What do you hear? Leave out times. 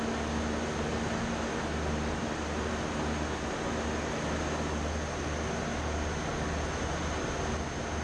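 Steady mechanical drone: a constant hum with several steady tones over an uneven low rumble, with no clear changes.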